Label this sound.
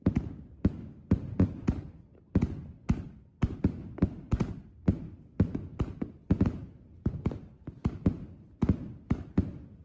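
firework cake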